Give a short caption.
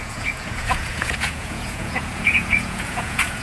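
Chickens clucking faintly in a few short bursts, with scattered light clicks between them.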